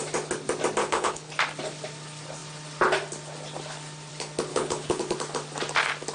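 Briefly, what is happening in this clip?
Metal clicking and clinking from hand tools working at the rusty gear housing of an antique two-speed enclosed breast drill, with several spells of rapid, even clicking. A steady low hum runs underneath.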